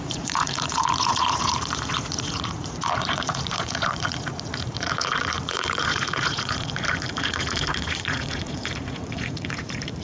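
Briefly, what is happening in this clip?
Coffee poured from a French press into a ceramic mug.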